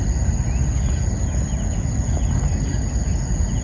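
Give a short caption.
Crickets trilling in one steady, unbroken high-pitched drone, faint, over a low outdoor rumble.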